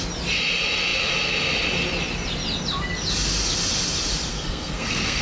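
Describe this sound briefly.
Slow ujjayi breathing.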